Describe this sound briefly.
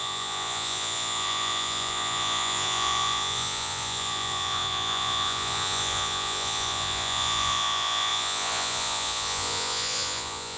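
E-flite Blade CP electric radio-controlled helicopter in flight: a high motor and rotor whine that rises and falls in pitch as it manoeuvres.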